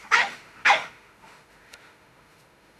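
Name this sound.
dog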